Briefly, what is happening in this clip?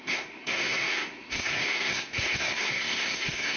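Arc welder tack-welding a steel tube frame.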